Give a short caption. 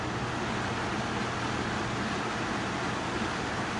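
Squirrel-cage blower fan being test-run.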